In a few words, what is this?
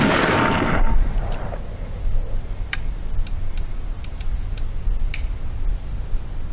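revolver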